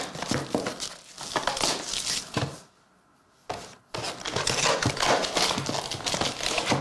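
Foil trading-card packs crackling and crinkling as they are handled and picked from a pile, with a pause of about a second roughly two and a half seconds in.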